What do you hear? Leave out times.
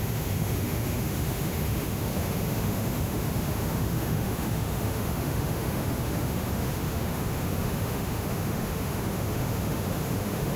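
River whitewater rushing and churning through a narrow rock channel: a loud, steady roar.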